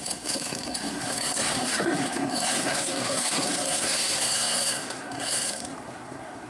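Dry fusilli pasta sliding and rattling out of a glass bowl and dropping into a pot of boiling water, with a couple of sharp clicks about one and a half seconds in. The pour stops about five and a half seconds in, leaving a softer steady hiss of the boiling water.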